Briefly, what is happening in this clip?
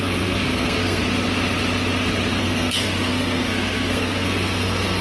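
DE10 diesel-hydraulic locomotive's V12 diesel engine idling with a steady low hum.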